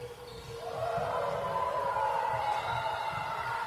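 Voices echoing in a gymnasium, growing louder about a second in and held for a couple of seconds, over faint thuds of players' footsteps on the hardwood court.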